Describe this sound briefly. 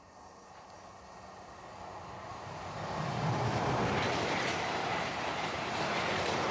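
South Western Railway Siemens Desiro electric multiple unit approaching and running along the platform.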